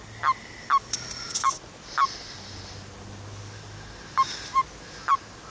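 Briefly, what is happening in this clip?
Male common toads in a mating ball giving short, sharp croaks, about fifteen scattered singly and in quick pairs, typical of the release calls a male gives when clasped by another male.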